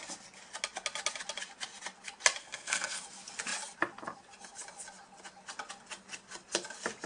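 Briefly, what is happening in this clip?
A foam finger-sponge dauber dabbed and rubbed along the edges and fold points of kraft cardstock to shade them with ink.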